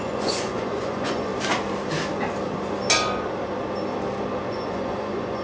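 Electric blower fan of a gas forge running with a steady hum and hiss. Over it come a few short rustling noises and one sharp click about two and a half seconds in.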